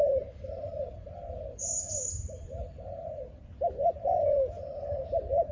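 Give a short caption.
Spotted doves (terkukur) cooing, phrase after phrase almost without pause.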